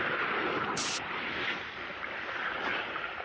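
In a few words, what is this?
ocean waves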